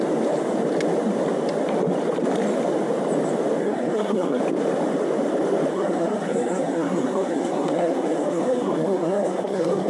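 Steady rush of a shallow river flowing over stones, with a few faint clicks.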